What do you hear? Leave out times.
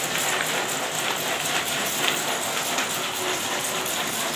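Candlenut-cracking machine running: a steady, dense rattle of nuts and shells clattering, with cracked candlenuts pouring from its chute into a plastic basket.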